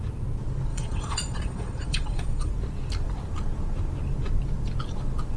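Close-up chewing and mouth sounds of someone eating, with scattered light clicks of a metal spoon against a glass bowl over a low steady hum.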